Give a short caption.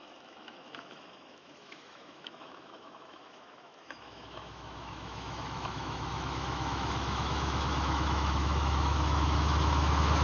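Model diesel locomotive's DCC sound decoder playing diesel engine sound.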